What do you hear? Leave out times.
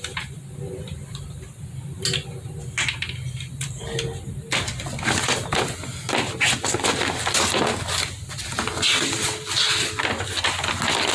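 Irregular hard plastic clicks, knocks and rattles as the five-leg plastic caster base of a rollabout hair-dryer stand is handled, its legs pushed into place and the stand's pole fitted into the hub.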